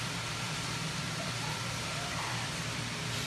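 Steady low hum with an even hiss over it, the running equipment of a store floor full of aquarium tanks. Faint voices can be heard in the background.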